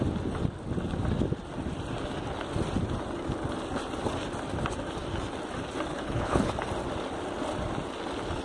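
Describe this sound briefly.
Wind buffeting the microphone while a bicycle rolls along a dirt trail, with a steady rough rumble and scattered small knocks from the bike over the ground.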